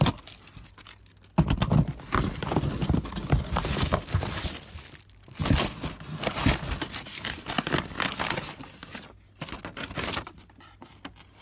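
Cardboard box and paper packing being handled and pulled open, with irregular rustling, crinkling and tearing. It goes quieter for a few seconds near the end, then the paper rustles again.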